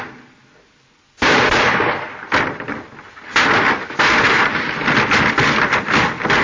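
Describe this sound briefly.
Revolver gunfire in a shootout.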